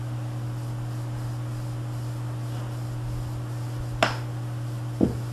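Steady low hum, with two short sharp clicks about a second apart near the end.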